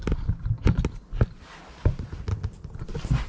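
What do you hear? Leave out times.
Irregular clicks, knocks and low thumps of someone moving about inside a small hut, with footsteps and handling noise.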